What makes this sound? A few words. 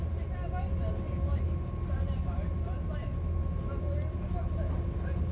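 boat engine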